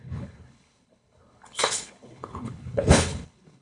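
Metal spoon scraping and clinking against a stainless steel mixing bowl as it scoops through a crumbly rice-and-fish salad. There is a soft scuffle at the start, then two louder scrapes, the second and loudest about three seconds in.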